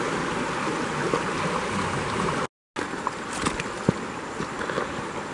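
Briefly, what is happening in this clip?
Shallow river riffle running over stones: a steady rush of moving water.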